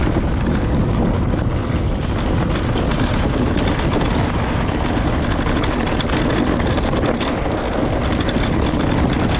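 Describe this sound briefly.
Steady wind noise on the microphone with the rumble of an electric mountain bike riding fast downhill on a dirt trail.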